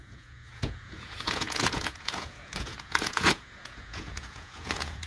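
Soft, intermittent rustling and crinkling as a folded square of cotton embroidery fabric is picked up and opened out by hand.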